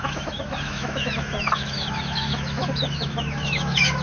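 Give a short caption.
Chickens clucking, with many quick, high chirps throughout and a few sharp clicks.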